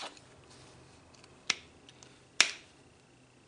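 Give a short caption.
Pressure flaking: a steel nail pressure flaker pressing flakes off the edge of a stone point, each flake coming away with a sharp click.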